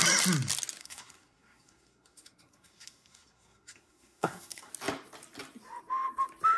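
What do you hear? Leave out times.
Plastic wrapping on a pack of Topps baseball cards crinkling and tearing as it is ripped open, ending in a short voice sliding down in pitch.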